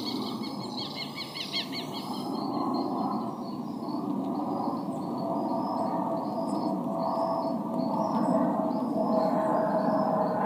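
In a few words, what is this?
insects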